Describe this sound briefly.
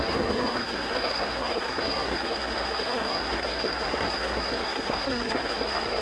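Stream water running over rocks: a steady rushing hiss, with a thin, steady high-pitched tone above it.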